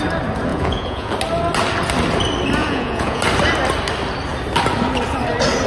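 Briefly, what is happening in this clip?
Badminton rackets hitting a shuttlecock during a rally.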